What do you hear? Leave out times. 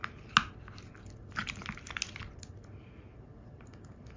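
Wooden spoon stirring yogurt, blueberries and granola in a glass dessert cup.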